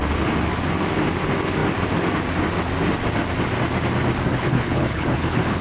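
Truck engines running hard under load on a steep, muddy climb, with one truck towing another: a loud, steady, labouring engine noise.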